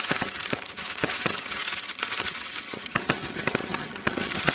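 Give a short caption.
Aerial fireworks bursting in quick succession.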